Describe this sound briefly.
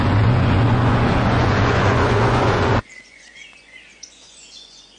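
Steady car cabin noise while driving: road and engine noise with a low hum.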